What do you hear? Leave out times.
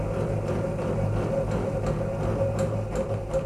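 Bosch GTS 254 table saw's blade-height mechanism being cranked by hand, raising the 10-inch blade.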